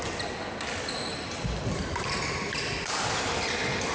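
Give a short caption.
Badminton play in an indoor hall: rackets striking the shuttlecock over and over, including hard smashes, with short high squeaks of shoes on the court floor.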